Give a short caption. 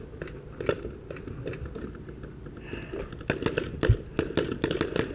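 Paintball marker firing: a few single shots.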